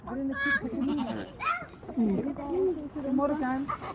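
Goats bleating among children's and adults' voices.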